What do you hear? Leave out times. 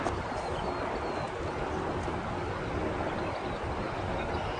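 Steady low rumble of the tanker Damia Desgagnés' engine as the ship moves past at close range.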